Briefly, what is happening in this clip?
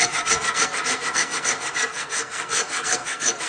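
Handsaw cutting the tenon ends of a wooden joint with quick, even back-and-forth strokes. A faint ringing tone from the cut slides slowly down in pitch.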